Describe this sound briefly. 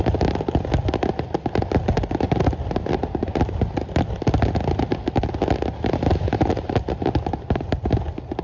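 Fireworks finale: a loud, dense barrage of aerial shells bursting in quick, overlapping bangs.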